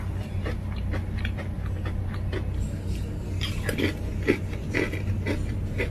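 Potato chips being bitten and chewed close to the microphone: a run of crisp crunches, about two a second, loudest about three and a half seconds in, over a steady low hum.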